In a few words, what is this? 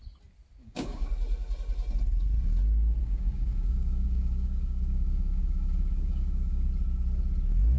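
car engine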